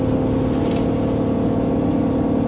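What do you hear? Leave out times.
Cummins ISB6.7 six-cylinder diesel engine and Voith D851.3 automatic gearbox of a Solaris Urbino 10 city bus, heard from inside the passenger cabin while the bus drives.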